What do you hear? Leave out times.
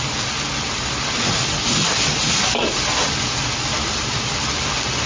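Mapo tofu sizzling in a wok as it is tossed and stirred.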